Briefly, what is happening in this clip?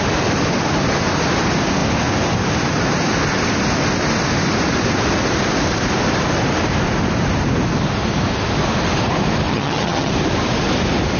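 Heavy storm surf breaking and splashing against a concrete breakwall, with wind. A steady, unbroken rush of water.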